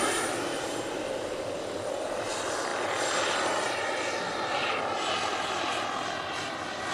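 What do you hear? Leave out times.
Turbine-powered RC scale model of an H120 (EC120) Colibri helicopter in flight, its turbine giving a steady high whine over the rotor noise.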